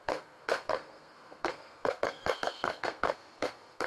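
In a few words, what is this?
drum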